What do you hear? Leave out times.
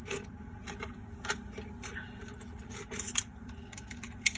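Light clicks and scrapes of a small diecast toy truck being handled as fingers work its hinged rear door and tailgate.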